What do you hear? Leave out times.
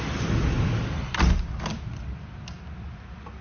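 Heavy rain falling steadily.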